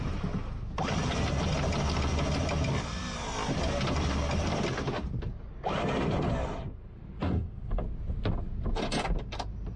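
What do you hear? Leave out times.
Wind rumbling on the microphone on a boat's foredeck, with a run of sharp knocks and a couple of brief creaks or squeaks as deck gear is handled.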